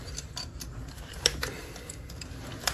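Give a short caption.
Channel-lock pliers clinking and scraping against the toilet's metal closet bolts and nuts at the base of the bowl while the nuts are worked off.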